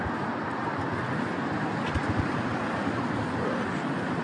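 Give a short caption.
Steady city street traffic noise, an even wash of passing cars with no single vehicle standing out.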